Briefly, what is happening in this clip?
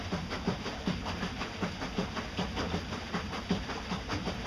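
Pontoon boat under way at slow speed on an electric outboard: a steady, dense rattling rumble of water slapping the hulls and the craft vibrating, with a thin steady high tone running through it.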